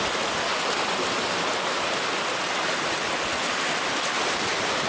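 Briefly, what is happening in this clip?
Small waves lapping and washing against shoreline rocks.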